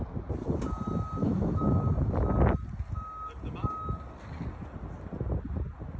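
Vehicle reversing alarm beeping five times at one steady pitch, starting about half a second in, over a low rumble.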